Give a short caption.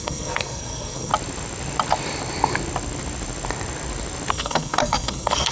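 Scattered sharp little clicks and soft fabric rustles as a long-haired Syrian (teddy bear) hamster scrambles over a bed comforter.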